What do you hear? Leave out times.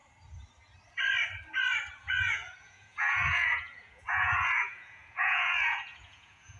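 Six harsh, crow-like caws.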